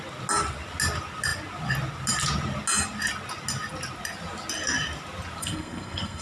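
Metal fork clinking and scraping against a plate as it works through and lifts noodles: a string of irregular sharp clinks, the loudest about three seconds in.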